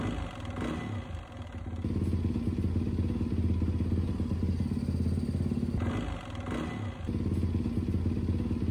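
2017 Yamaha WR450F single-cylinder four-stroke engine running, at first with a clattering knock from a worn-out piston rocking in its cylinder (piston slap). About one and a half seconds in it changes to the same engine running steadier and quieter with a new piston and cylinder fitted.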